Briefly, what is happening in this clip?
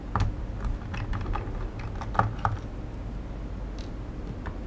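Small hand screwdriver backing a screw out of a Xiaomi Mi Drone 4K remote controller's plastic case: scattered light clicks and ticks of the tool on the screw and casing, coming in short clusters.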